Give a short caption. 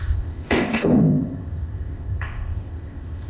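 Pool cue and billiard balls: sharp clicks of the cue striking and the balls hitting each other.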